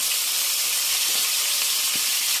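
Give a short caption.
Minced mutton hitting very hot oil and cumin seeds in a kadhai, sizzling loudly as it fries.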